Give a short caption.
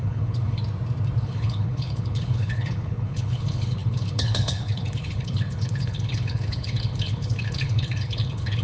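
Cooking oil heating in a wok on a gas hob, over a steady low rumble.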